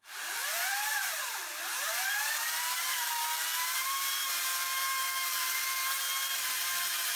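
Electric chainsaw starting with a rising whine, dipping and rising again, then running at a steady high whine as it cuts into the trunk of a potted tree.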